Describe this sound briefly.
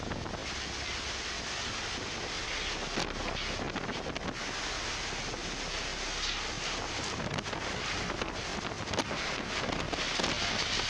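Storm wind from a tropical cyclone, gusting hard and buffeting the microphone with a dense, steady rush, with driving rain.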